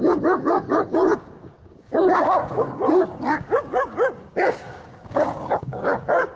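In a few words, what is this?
dog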